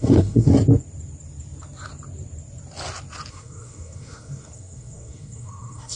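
A quick cluster of wooden knocks as a compartmented wooden spice box is set down on a wooden table, followed by a few soft handling sounds and a light click near the end as a spoon goes into the mortar.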